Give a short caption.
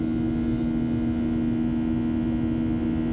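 Boeing 737-800's CFM56-7B jet engines heard from inside the cabin in flight: a loud, steady roar with a constant humming drone.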